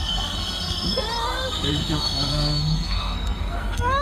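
A GO Transit bilevel commuter train rolling past with a steady low rumble and a high wheel squeal that fades away over the first couple of seconds.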